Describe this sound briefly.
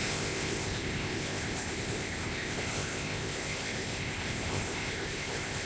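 Dyson Supersonic hair dryer running steadily, a constant rush of blown air as it is worked through the hair.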